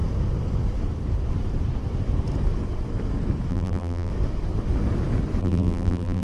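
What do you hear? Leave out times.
Honda Click 125 scooter under way, its single-cylinder engine running beneath a steady low rush of wind on the microphone.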